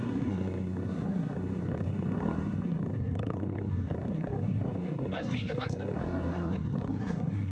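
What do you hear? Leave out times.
Small single-cylinder motorcycle engine of a Honda CD70-type bike, held at steady revs through a long wheelie.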